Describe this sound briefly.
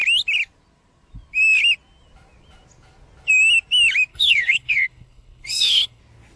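Oriental magpie-robin singing.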